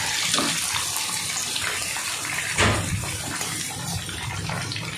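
Fish pieces deep-frying in hot oil, a steady bubbling sizzle, while a wire-mesh skimmer lifts them out of the pan. A brief knock about two and a half seconds in.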